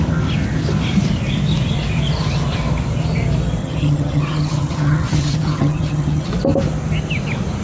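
Birds calling and chirping over a steady low hum, with one sharp hollow knock and a brief ring about six and a half seconds in as the PVC pipe is handled on the grass.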